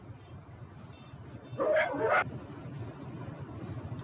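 A dog barking briefly, once or twice, about two seconds in, over a steady low hum.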